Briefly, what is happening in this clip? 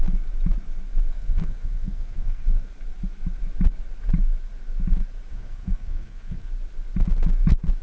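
Bicycle riding over a rough gravel trail, heard through a bike-mounted camera's microphone: a steady low rumble and wind buffeting, with frequent knocks and rattles from bumps in the path.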